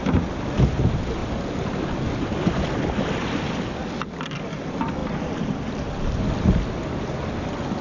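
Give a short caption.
Whitewater rushing and churning around a kayak in a rocky river rapid, with a few louder splashes. Wind buffets the microphone.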